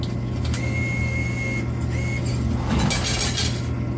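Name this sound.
coins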